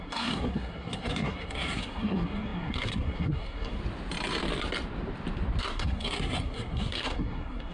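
Irregular scraping and knocking of bricklaying work: a trowel scraping mortar and stone blocks being handled and set on the wall, with one sharper knock about three seconds in.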